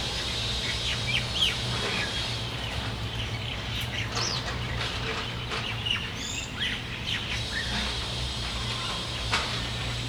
黃厝, Lieyu Township - Birds singing
Birds singing, Small village
Zoom H2n MS +XY